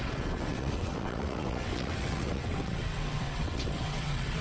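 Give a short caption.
Heavy machinery engine running steadily on the derrick crane, a loud low hum with a constant drone.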